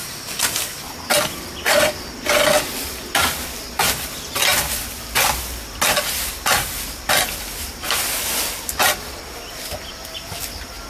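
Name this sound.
tool strikes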